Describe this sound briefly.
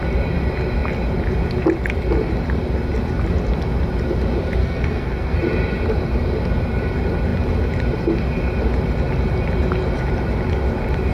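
Cat eating wet flaked fish from a metal plate close to the microphone, with a few brief soft smacks and clicks of chewing and licking, over a steady low rumble.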